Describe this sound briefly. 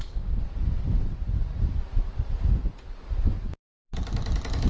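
Pneumatic rivet gun, turned down to a low setting, hammering in a rapid, continuous burst of blows on an aluminum closeout tab to bend it over a clamped edge for an aircraft elevator trim tab.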